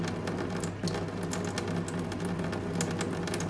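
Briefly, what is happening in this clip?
Thin stream of tap water running into a stainless-steel sink, with many irregular small splashing ticks, like patter, over a low steady hum.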